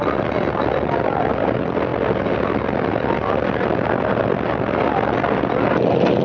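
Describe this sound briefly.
Busy city street ambience on an early sound-film recording: a crowd of voices talking over a steady wash of street and traffic noise.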